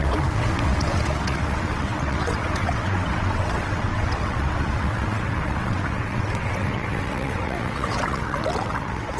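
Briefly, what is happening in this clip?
Shallow stream water swishing and splashing around legs as a person wades through it.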